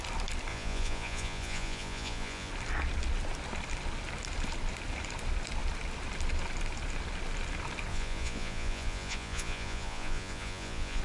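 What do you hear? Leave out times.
Underwater ambience recorded with the camera submerged: a steady crackling hiss with scattered sharp clicks over a low rumble.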